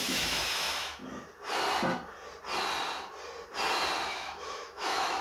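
A man breathing hard and forcefully through nose and mouth under a heavy barbell squat, about five deep breaths roughly a second apart, the last the loudest.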